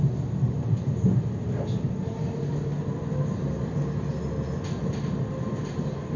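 Tram running on its rails, heard from inside the car: a steady low rumble with a faint steady electric hum. A short higher-pitched sound comes right at the end.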